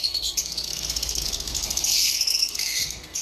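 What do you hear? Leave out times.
A cageful of lovebirds chattering: a dense, continuous stream of high-pitched chirps and squeaks from many birds at once.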